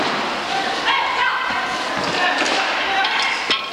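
Floor hockey play in a gym: players' voices and shouts mixed with sharp clacks of sticks and ball on the hard floor, several separate knocks through the few seconds.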